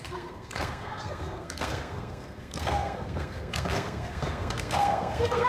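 Irregular heavy thumps of a group of people jumping and stamping on a hard studio floor, about one a second, with voices calling out between them, busier near the end.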